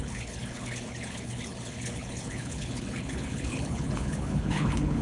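Heil gas furnace starting up from the thermostat: a low rumble of the blower and air moving through the ductwork, building steadily louder. The freshly replaced blower motor runs smoothly, without the earlier odd noise.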